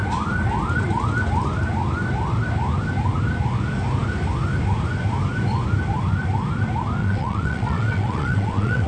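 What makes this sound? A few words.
siren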